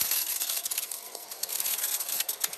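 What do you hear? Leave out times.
Irregular clicks and small rattles of hands working on a truck's door panel, pulling plastic trim and loose pieces of shattered window glass.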